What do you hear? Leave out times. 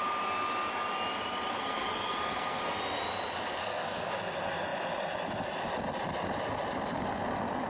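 Homemade turbocharger-based turbojet engine running loud and steady.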